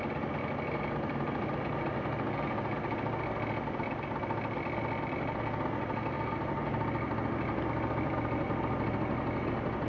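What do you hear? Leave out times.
Honda Dio scooter engine running steadily at an even speed.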